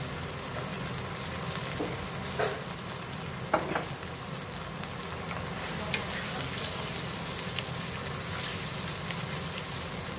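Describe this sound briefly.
Vegetables in a sweet-and-sour chilli sauce sizzling steadily in a wok.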